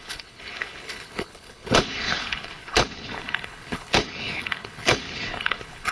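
AR-15 rifle in 5.56 mm, its action packed with mud, firing four aimed semi-automatic shots about a second apart, each shot trailing off in a short echo. The rifle fires and cycles each round despite the mud.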